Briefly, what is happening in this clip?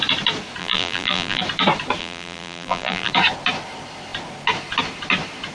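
Stylus tip tapping on a tablet's glass screen during handwriting: faint, irregular clicks coming in quick clusters with short pauses between.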